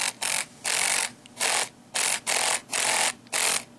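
The motion birthday card's built-in mechanism runs as the cut-out pug is worked back and forth. It makes a hissy buzz in short on-off bursts, about two a second.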